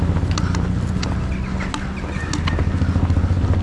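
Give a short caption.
Walking on a paved street.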